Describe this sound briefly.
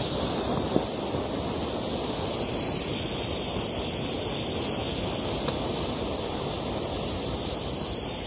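Backpacking stove burner running steadily under a pot of water, a constant rushing flame noise with a couple of faint ticks.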